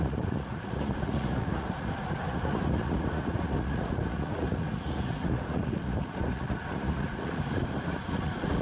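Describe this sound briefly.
Steady loud wind rush buffeting a bike-mounted action camera's microphone as a road bike rides at about 24–25 mph.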